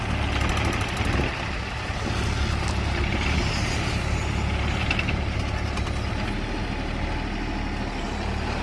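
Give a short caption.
Small diesel engine of a Kobelco SK024 mini excavator running steadily as the machine moves along the roadside.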